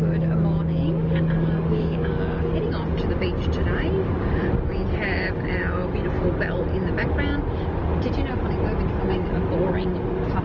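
Road and engine noise inside the cabin of a moving car: a steady rumble, with a low hum that drops away about three and a half seconds in.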